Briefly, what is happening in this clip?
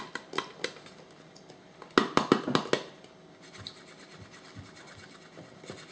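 Metal spoon scraping and tapping against a glass bowl as sliced raw chicken is stirred with seasoning.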